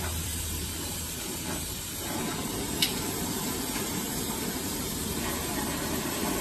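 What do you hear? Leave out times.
Steady hiss of glassworking bench torches burning as glass is shaped in the flame.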